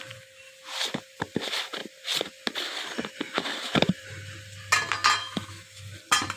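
A metal spatula scraping and clinking irregularly against a metal kadhai as frying onions and potatoes are stirred, with a longer run of scraping about two and a half to three and a half seconds in.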